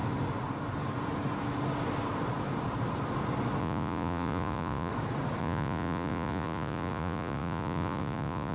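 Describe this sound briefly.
Steady road and engine noise of a car driving at highway speed, heard from inside the cabin.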